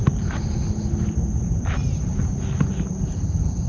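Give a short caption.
Insects trilling steadily on one high, unbroken note, over a low rumble, with a few faint clicks.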